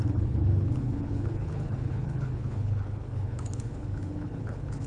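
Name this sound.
computer keyboard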